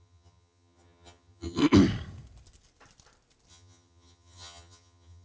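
Foil wrapper of a Topps Chrome baseball card pack being torn open and crinkled by hand. The loudest tear comes about one and a half seconds in, followed by softer crinkling.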